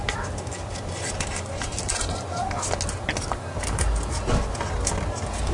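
Paper being folded and handled for an origami swan: scattered light crinkles and taps, with one sharper click about one and a half seconds in.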